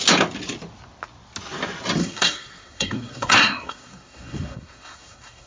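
Hand tools being handled on pine boards: several sharp knocks and clatters, two of them with a brief metallic ring, from a tape measure and an aluminium speed square set down and shifted on the wood.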